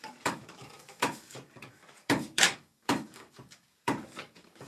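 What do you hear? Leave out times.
Wooden mallet striking the back of a froe blade set into a wooden block, splitting off roof shingles by hand.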